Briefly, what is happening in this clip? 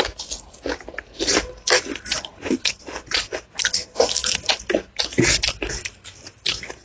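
A person chewing and crunching food close to the microphone: many short, sharp crunches and wet mouth clicks, irregular throughout.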